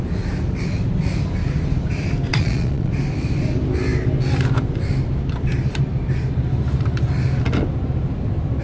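A bird calling repeatedly in short calls at irregular intervals, over a low steady hum. About two and a half seconds in there is a single sharp click, the loudest sound, from the diecast model car being handled.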